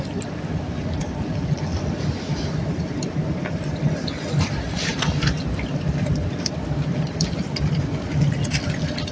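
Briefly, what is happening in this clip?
Shallow river water lapping and trickling, with scattered small splashes and drips as Canada geese preen and dabble in it.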